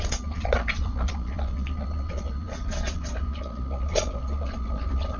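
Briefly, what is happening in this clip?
A Jindo dog eating from a stainless steel bowl: irregular crunching and chewing, with clicks of food and muzzle against the metal, over a steady faint hum.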